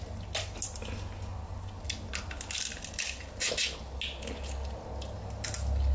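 Dungeness crab shell cracking and crunching as it is broken apart by hand and bitten: a string of sharp, irregular cracks.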